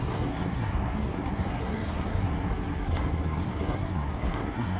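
Steady low rumble of city traffic heard from high above, with a single sharp click about three seconds in.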